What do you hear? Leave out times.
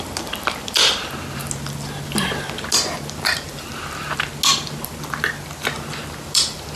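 A person eating barbecue ribs.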